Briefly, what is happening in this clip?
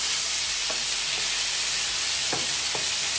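Chopped tomatoes sizzling in hot oil in a frying pan, with a wooden spatula scraping and knocking against the pan several times as they are stirred.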